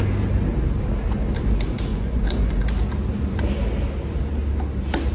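Small, sharp clicks of a washer and propeller nut being handled and fitted onto a drone's motor shaft against the plastic propeller hub: a quick scatter of about a dozen clicks from about a second and a half to two and a half seconds in, and one more near the end, over a steady low hum.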